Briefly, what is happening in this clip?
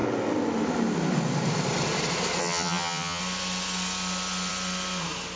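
Federal Signal Thunderbolt 1000T rotating outdoor warning siren holding a steady wail.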